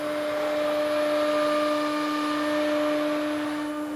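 ATC CNC router spindle running at a steady pitched whine while its cutter routes a wooden panel. The noise of the cut swells through the middle and eases near the end.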